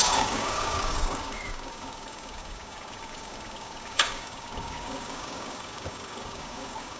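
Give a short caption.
A Toyota Corolla's engine rumbling as the car rolls into an automatic car wash.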